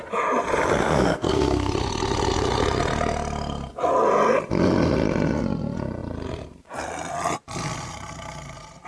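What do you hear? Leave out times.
Tiger roaring and growling.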